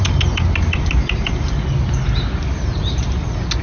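Small animal chirping: a rapid run of short, sharp chirps, about six a second, lasting over a second, then a second run starting near the end.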